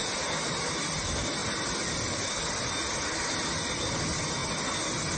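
Boeing 787 jet engines running steadily: an even rush of engine noise with a thin, steady high whine on top.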